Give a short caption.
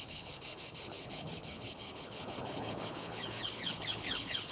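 A steady, high-pitched chorus of insects chirping.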